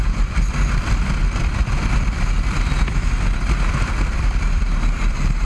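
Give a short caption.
Harley-Davidson Road Glide's V-twin engine running at a steady cruise, heard through heavy wind rumble on the bike-mounted camera's microphone.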